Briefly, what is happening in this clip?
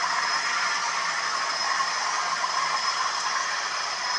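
OO gauge model trains running on Hornby track, a steady rattling clatter of wheels and motors over rail joints and points.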